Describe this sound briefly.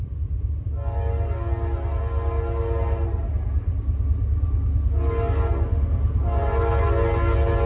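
Diesel locomotive horn on an approaching CSX freight train, sounding two sequences of long and short blasts in the pattern used for grade crossings, over a low engine rumble that grows steadily louder.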